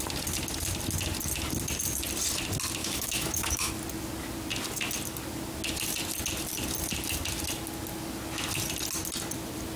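A small dog's claws scratching and tapping at a glass door in quick bouts of clicks, with pauses between the bouts. A faint steady hum sits underneath.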